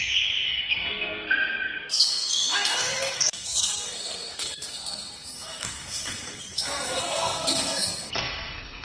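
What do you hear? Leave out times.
Basketball bouncing on a hardwood gym floor during play, with players' voices and shoe sounds echoing in a large indoor hall.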